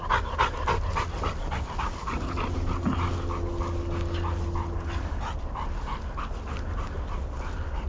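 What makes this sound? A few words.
dog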